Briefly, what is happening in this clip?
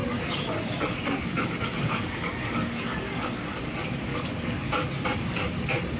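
Golden retriever whining softly in short, high whines, with scattered light clicks.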